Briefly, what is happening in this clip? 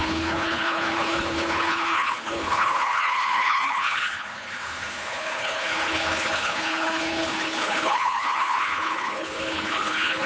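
BMW E36 3 Series sedan spinning its rear tyres in a smoky slide. The engine is held at high, steady revs while the tyres screech.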